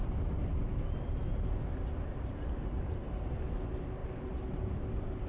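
Wind buffeting the microphone, a low, uneven rumble, with a faint steady hum joining about two seconds in.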